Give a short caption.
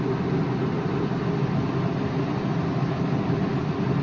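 2005 Workhorse chassis 8.1L Vortec big-block V8 idling steadily at about 770 rpm while still warm from earlier running. Meanwhile the scan tool logs a few misfires on cylinder 6.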